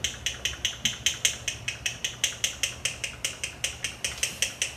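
A fast, even run of light mechanical clicks, about five or six a second, like a ratchet, stopping shortly before the end.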